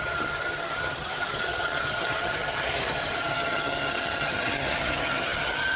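Radio-controlled Traxxas TRX-4 crawler's electric motor and gear drivetrain whining steadily, the whine rising slightly in pitch near the end as it speeds up.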